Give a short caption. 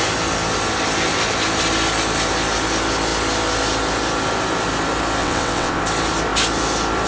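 High-pressure washer spraying water onto an air conditioner's heat-exchanger fins to wash off tobacco tar: a steady hiss of spray with the washer's pump motor humming underneath. The spray breaks off briefly a few times.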